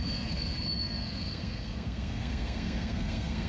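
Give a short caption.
Covered hopper cars of a freight train rolling past: a steady rumble of steel wheels on rail.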